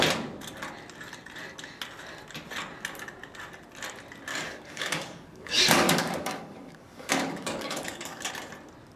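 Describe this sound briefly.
Hands working a combination padlock on a steel school locker: a run of small clicks and rattles from the dial and shackle, broken by several louder metallic clatters.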